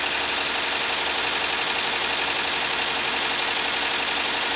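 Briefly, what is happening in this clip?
12-needle MakeIT P&E commercial embroidery machine stitching at speed, a steady rapid mechanical clatter.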